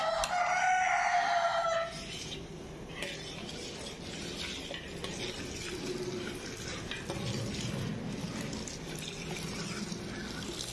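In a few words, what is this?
rooster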